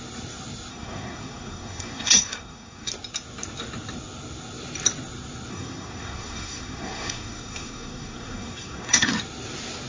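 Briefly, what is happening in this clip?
An adjustable wrench being fitted and refitted on the square shank of a tap while hand-tapping a hole.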